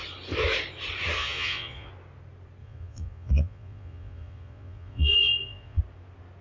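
A few scattered clicks of a computer keyboard and mouse, with a soft breathy rush in the first two seconds.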